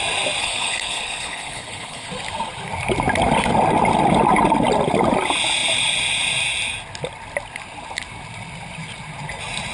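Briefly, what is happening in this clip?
Scuba diver breathing through a regulator, heard underwater.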